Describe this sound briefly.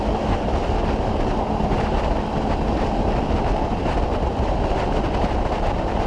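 Honda CB600F Hornet motorcycle cruising at motorway speed, about 130 km/h: heavy wind noise on the microphone over a steady engine and tyre drone, with no change in pace.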